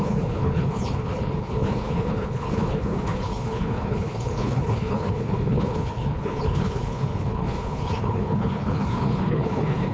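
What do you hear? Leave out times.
Kawasaki Nippon Sharyo C751B metro car running between stations, heard from inside the carriage: a steady motor hum over the rumble and clatter of the wheels on the rails.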